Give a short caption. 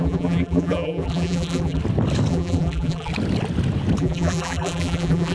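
Wind buffeting the phone's microphone: a loud, steady rumble over open floodwater.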